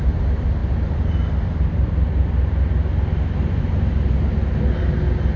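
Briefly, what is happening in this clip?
Steady low rumble of idling diesel truck engines.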